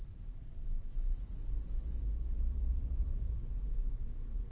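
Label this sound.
car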